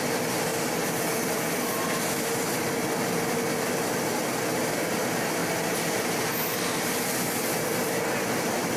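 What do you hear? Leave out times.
Pade CNC machining center running while it machines wooden chair components: steady machine noise with a held mid-pitched tone.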